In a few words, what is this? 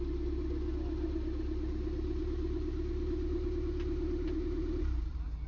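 car engine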